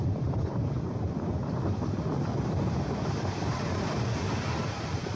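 Wind buffeting the microphone over the steady wash of small waves breaking on a sandy beach.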